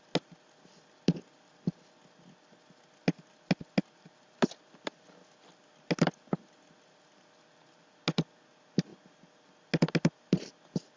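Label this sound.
clicks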